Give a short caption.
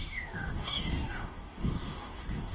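Recorded kitten mews played back from a YouTube clip: many short, high-pitched mews one after another.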